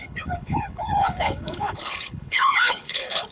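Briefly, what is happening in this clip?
Voices making drawn-out wailing, whining sounds with no clear words, the pitch sliding up and down.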